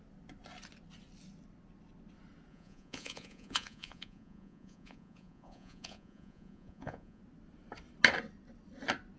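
White ceramic mug handled on its tray: scattered light clinks and taps, then two sharper knocks near the end as the mug is picked up and turned upright.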